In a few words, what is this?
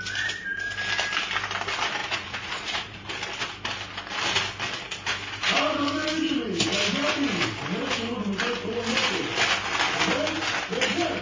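paper rustling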